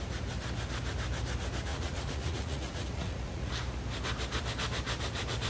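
Caran d'Ache Neocolor II water-soluble wax crayon scribbled back and forth on toothy mixed-media sketchbook paper: a faint scratchy rubbing of quick strokes, several a second. There are two bouts of strokes with a lull between them.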